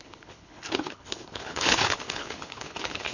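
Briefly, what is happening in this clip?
A paper mailer envelope being cut open with scissors and handled.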